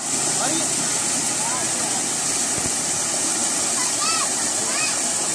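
Tube well water gushing from its outlet pipe into a concrete tank: a steady, loud rush of falling water that starts abruptly.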